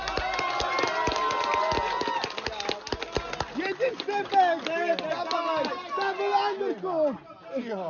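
Spectators and coaches shouting and talking over each other around a grappling match. A quick, irregular run of sharp knocks runs through the first half.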